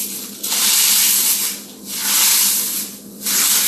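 Dry, crunchy sun-dried shiso leaves being crumbled by hand into a plastic bowl: a crisp crackling rustle that comes in a few swells as the hands squeeze.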